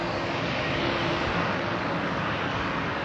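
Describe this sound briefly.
Jet engines of an Aer Lingus Airbus airliner running, their noise growing steadily louder.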